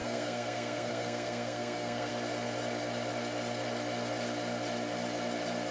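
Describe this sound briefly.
Harbor Freight 6-inch bench grinder switching on and running with a steady motor hum.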